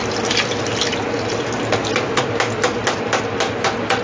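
Soy sauce pouring from two upturned plastic bottles into a stockpot of liquid. The steady pour breaks into regular glugs, about four a second, from about two seconds in, as air gulps back into the bottles.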